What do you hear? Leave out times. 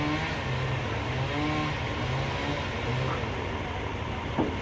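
Forklift engine running steadily with a rapid low throb as the machine carries a heavy log.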